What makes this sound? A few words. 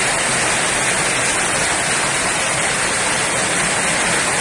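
hiss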